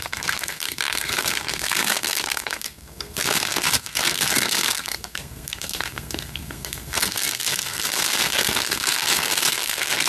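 Clear plastic bag crinkling as hands handle it around a small cosmetic jar. The crinkling comes in irregular runs, with a brief lull about three seconds in and a quieter stretch from about five to seven seconds.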